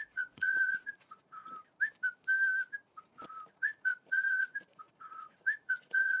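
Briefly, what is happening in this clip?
A whistled tune.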